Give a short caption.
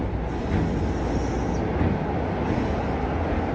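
Diesel-hauled passenger train led by Class 33 D6535 arriving and rolling slowly past: a steady rumble of coach wheels on the rails, with a few sharp clicks along the way.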